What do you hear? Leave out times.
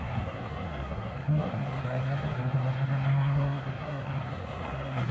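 A small Komatsu crawler excavator's diesel engine running steadily while it digs and swings, with a dump truck's engine also running. A few sharp knocks come through.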